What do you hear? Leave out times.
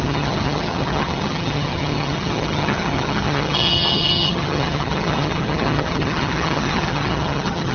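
Steady wind buffeting the microphone over road and vehicle rumble.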